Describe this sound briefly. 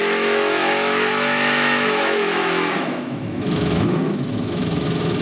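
Ford 408 Windsor stroker V8 with MSD Atomic EFI making a dyno pull under load: it climbs steadily from idle to over 4,000 rpm.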